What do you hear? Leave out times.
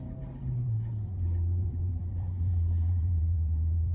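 Honda Del Sol engine with a muffler-deleted exhaust (catalytic converter kept) running under way, heard from inside the cabin.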